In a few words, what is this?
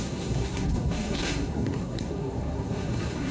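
chain whip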